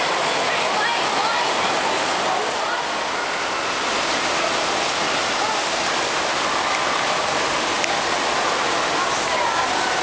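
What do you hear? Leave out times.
Steady rush of water pouring down water slides and a white-water chute, with indistinct voices in the background.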